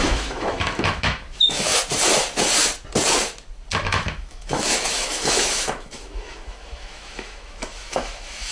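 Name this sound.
broom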